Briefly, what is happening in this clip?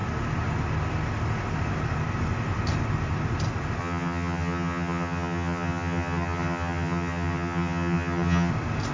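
A fire engine's diesel engine idling with a steady low rumble.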